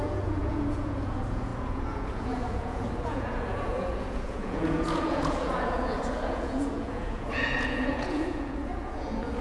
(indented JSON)
{
  "title": "Blvrd Jose María Morelos, Granjas el Palote, León, Gto., Mexico - Agencia de carros BMW Euromotors León.",
  "date": "2022-04-23 14:22:00",
  "description": "Car agency BMW Euromotors León.\nI made this recording on april 23rd, 2022, at 2:22 p.m.\nI used a Tascam DR-05X with its built-in microphones and a Tascam WS-11 windshield.\nOriginal Recording:\nType: Stereo\nEsta grabación la hice el 23 de abril de 2022 a las 14:22 horas.",
  "latitude": "21.17",
  "longitude": "-101.69",
  "altitude": "1833",
  "timezone": "America/Mexico_City"
}